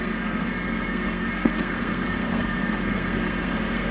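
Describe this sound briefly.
Steady electrical hum and tape hiss of an old home-video recording.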